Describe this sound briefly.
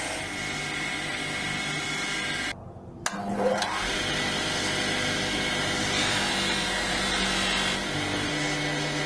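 Electric bench grinder running with a small brass part held against its spinning wheel.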